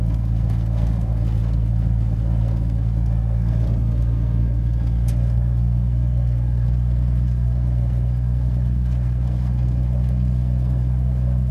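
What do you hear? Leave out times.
1982 Ford F-150 engine running steadily under way at low speed, heard loud inside the cab, its exhaust broken just after the manifold. A steady low drone.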